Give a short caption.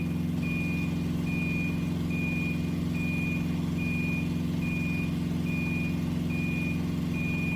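Platform Basket Spider 18.90 Pro tracked spider lift running under remote control, its power unit and hydraulics droning steadily as the boom is raised. A high motion-alarm beep repeats at a regular pace over the drone.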